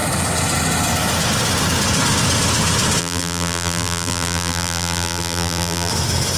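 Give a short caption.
A John Deere 5310 tractor's three-cylinder diesel engine runs steadily under load while it drives a tractor-mounted combine harvester cutting and threshing wheat.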